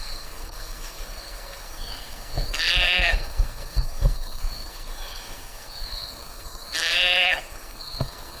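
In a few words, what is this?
deer call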